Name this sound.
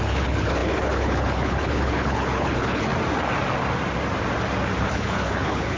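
machine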